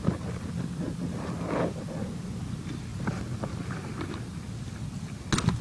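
A low steady rumble with faint rustling, then near the end two sharp pops of a paintball marker firing, about half a second apart.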